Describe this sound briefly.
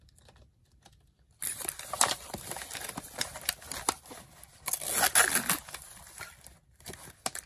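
Plastic wrappers of Zuru 5 Surprise Toy Mini Brands blind bags crinkling and tearing as they are unwrapped by hand.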